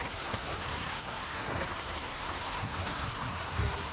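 Hundreds of crowded milkfish thrashing and splashing at the surface of a net pen, a continuous churning and spattering of water as the catch is scooped out with a hand net.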